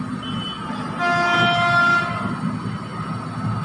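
A horn sounds once, a single steady pitch lasting a little over a second, starting just over a second in.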